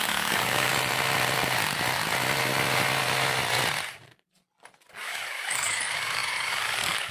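RYU RRH26 rotary hammer hammer-drilling into a block of cast concrete, running loudly for about four seconds, stopping briefly, then running again a little quieter for a few seconds. The bit goes through the concrete quickly.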